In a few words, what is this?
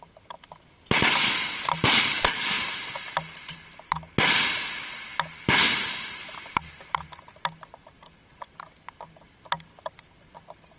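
rifle shots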